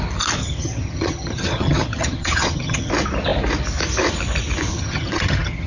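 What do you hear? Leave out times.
Close-miked chewing of a sausage: a steady run of wet mouth clicks and smacks.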